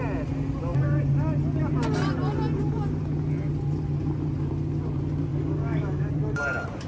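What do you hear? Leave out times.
Steady low drone of dirt-track race car engines running.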